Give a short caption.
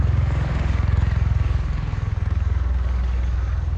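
V-22 Osprey tiltrotor, its twin turboshaft-driven rotors in helicopter mode, hovering low and setting down on the runway.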